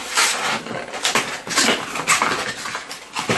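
Small cardboard box handled and opened by hand: irregular scraping, rustling and tapping of the cardboard flaps and sides.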